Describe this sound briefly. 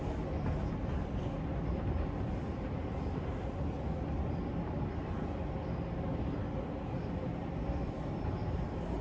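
New York City R160 subway train heard from inside the car while running: a steady rumble of wheels on rail and car noise.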